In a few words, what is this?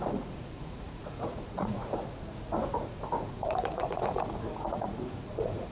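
backgammon pieces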